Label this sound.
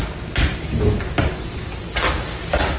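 clicks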